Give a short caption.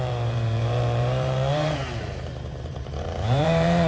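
Farmtrac 60 tractor's diesel engine running steadily.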